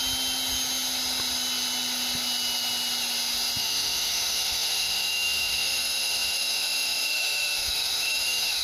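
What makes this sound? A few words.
hydraulic pump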